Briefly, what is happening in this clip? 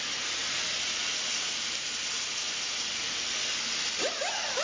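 Hand-held grinding or cut-off tool running against steel.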